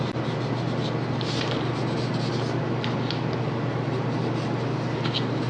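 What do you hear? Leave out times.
Graphite pencil lightly scratching across sketch paper in a few short, faint strokes, over a steady low hum.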